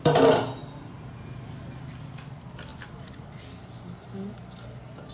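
Hand rubbing margarine around the inside of a metal cake pan, with one short loud clatter of the pan about half a second in, then faint light knocks as baking paper is pressed into the bottom.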